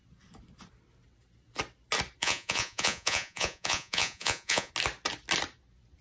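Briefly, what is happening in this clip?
Tarot deck being shuffled by hand.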